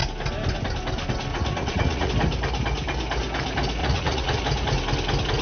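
A tractor engine idling, with a rapid, even knocking beat over a steady low hum.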